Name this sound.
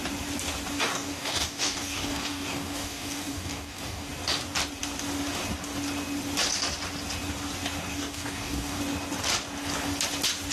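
fish landing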